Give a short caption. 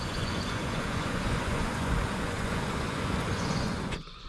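Wind rushing through the surrounding trees and buffeting the microphone, with a steady low rumble.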